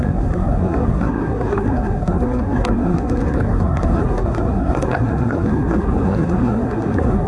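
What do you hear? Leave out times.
A car driving at steady speed, heard from inside the cabin: a continuous low rumble of tyres on the road and engine noise.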